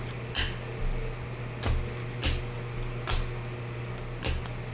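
Panini Prizm trading cards being flipped by hand through a stack, each card sliding off the next with a faint, sharp click roughly once a second, over a low steady hum.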